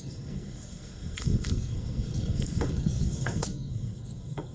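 A few sharp metallic clicks and clinks, the loudest about three and a half seconds in, from handling a coin-operated viewing telescope, over a low rumble.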